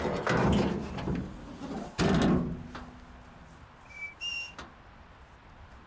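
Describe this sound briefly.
Clattering and thumps from the back of a pickup truck.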